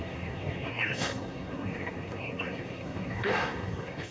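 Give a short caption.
A large flock of young broiler chickens peeping and chirping continuously.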